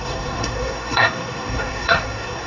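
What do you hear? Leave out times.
A gloved hand coats a chicken tender in seasoned flour in a glass mixing bowl, with several sharp clinks and taps against the glass, scattered unevenly, some ringing briefly.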